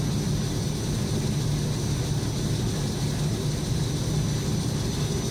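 Mercer glass-grinding lathe running steadily, a low, even motor hum with faint high whine, spinning a felt cerium polishing wheel while the water feed wets its surface.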